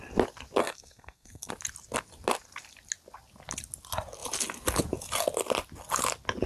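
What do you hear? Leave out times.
Close-up crunching and chewing as a crispy fried chicken drumstick coated in caramel sauce is bitten and eaten.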